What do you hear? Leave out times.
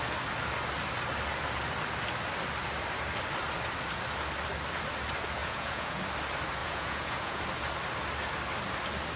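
Steady rain from a summer thunderstorm falling and hitting surfaces.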